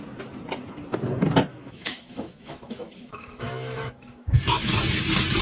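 Light clicks and knocks of a drawer and small items being handled. About three and a half seconds in comes the brief whir of an automatic foam soap dispenser's small motor, followed by about a second of loud rushing water from a tap.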